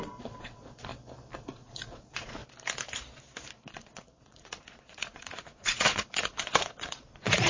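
Close-up crunching and chewing of a crunchy chocolate-coated snack, with the plastic wrapper crinkling. It gets louder near the end.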